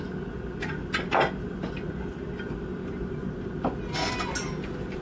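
Cooking sounds at a metal pot as dried fish goes in on top of chopped vegetables: a few light clicks, one sharp knock about one and a half seconds in, and a brief rustle or scrape around four seconds in. A steady low hum sits underneath.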